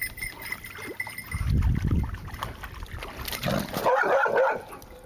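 A dog barking in a short burst about three and a half to four and a half seconds in, over the sound of a dog wading through shallow stream water.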